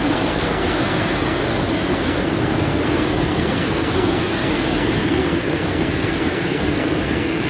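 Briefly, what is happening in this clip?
Fast-flowing floodwater of a swollen river rushing steadily past, a continuous even noise of churning water.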